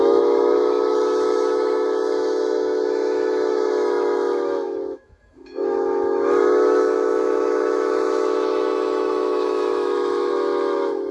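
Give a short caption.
Steam whistle of ATSF 3415, the Santa Fe 4-6-2 Pacific steam locomotive, sounding the grade-crossing signal: two long blasts, one short and a final long one, with steam hiss over the tone. Each blast rises a little in pitch as the whistle opens.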